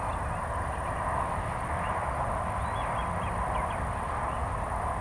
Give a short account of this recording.
Summer evening in a park. Joggers and roller skaters, crickets and birds, cars in the background. Zoom H2n, 2CH, handheld.